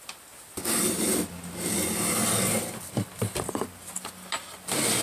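Wooden sand-casting flask being separated, the cope lifted off the drag: scraping and rubbing of wood and oil-bonded sand in bursts, with a few sharp knocks a little past halfway.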